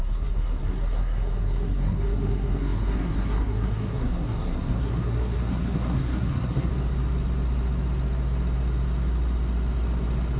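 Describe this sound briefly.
Toyota Land Cruiser BJ73's 13B-T four-cylinder turbo-diesel running under way, its pitch stepping up and down as the gears change.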